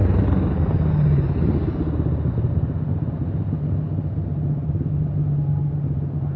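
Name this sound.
motorcycle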